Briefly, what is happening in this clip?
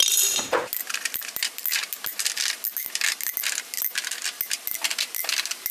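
Small steel sockets dropped one by one into a glass jar, clinking and ringing off the glass a few times.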